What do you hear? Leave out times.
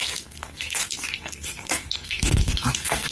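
Several young puppies eating soft, soupy mush from a shallow stainless steel feeding pan. Their lapping and slurping make a steady run of small wet clicks and smacks.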